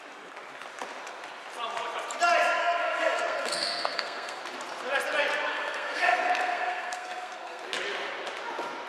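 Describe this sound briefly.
Futsal players shouting to one another in a reverberant sports hall.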